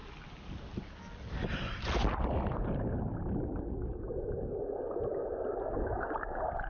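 A splash about two seconds in as the camera plunges into a swimming pool, then muffled underwater sound of rushing bubbles and moving water. The sound brightens again near the end as the camera breaks the surface.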